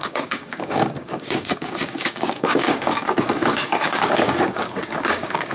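Hands opening a cardboard toy box: a run of irregular clicks, taps and scrapes of cardboard flaps, with some rustling of packaging.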